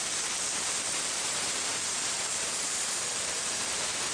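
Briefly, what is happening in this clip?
Tenya CUT 60C plasma cutter running, a loud, steady hiss.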